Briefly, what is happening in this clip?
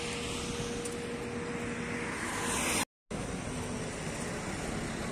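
A vehicle passing close by on a flooded road, its tyres hissing through the water.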